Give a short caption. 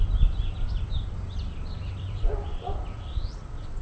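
Small birds chirping in quick, repeated short calls.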